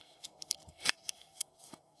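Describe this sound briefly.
A thin plastic makeup-clay pan being pressed and flexed while soft clay is squeezed into it by hand: scattered faint crackles.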